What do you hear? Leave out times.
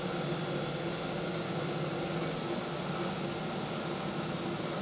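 A small electric motor running steadily with a low hum and no break.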